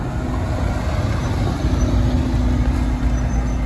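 Steady low vehicle rumble with a faint steady hum, growing a little louder in the middle.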